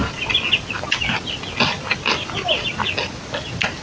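Close-up mouth sounds of a man chewing roast pork, with sharp wet smacking clicks about a second in and, loudest, near the end; birds chirp in the background.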